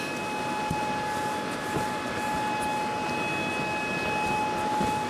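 Electric air blower of an inflatable bouncy castle running, a steady whine over rushing air. Two sharp knocks stand out, about a second and one and a half seconds in.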